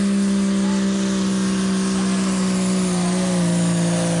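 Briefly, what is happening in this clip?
Cummins turbodiesel pickup at full throttle pulling a weight-transfer sled.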